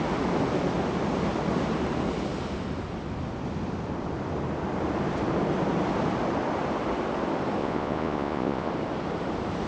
Waves, Rolling stones
Zoom H2n MS+XY